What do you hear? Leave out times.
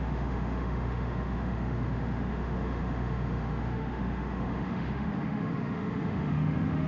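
Fishing boat's engine running steadily under way, with water rushing along the hull.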